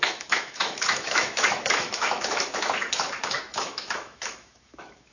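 A small audience clapping, a dense run of many hands that thins out and stops near the end.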